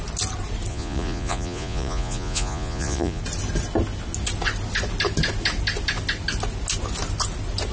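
Close-up eating sounds: irregular soft clicks and smacks of chewing, with fingers mixing rice on a steel plate, coming more often after the middle.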